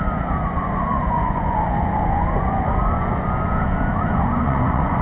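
An emergency-vehicle siren wailing, its pitch falling slowly for about two and a half seconds and then rising again, over a steady low rumble.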